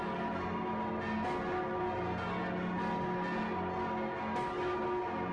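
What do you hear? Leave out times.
Large bronze church bell (the Stephanus bell of St. Stephan) swinging and ringing close up in the belfry, struck by its clapper again and again, with a dense, continuous hum of overlapping bell tones between strikes. The recording is muffled by damping on the microphone.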